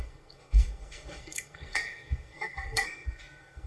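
Soft knocks and a faint clink of kitchenware being handled; the sharpest knock comes just under a second in, and a light ringing tone sounds about two and three seconds in.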